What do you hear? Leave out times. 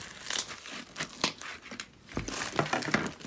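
Slime being squeezed and kneaded by hand.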